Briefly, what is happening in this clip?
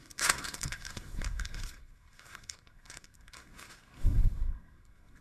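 A hockey card pack's wrapper being torn open and crinkled.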